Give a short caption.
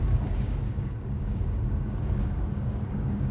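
Steady road and engine noise of a car driving, heard from inside the cabin: a continuous low rumble with a steady hum.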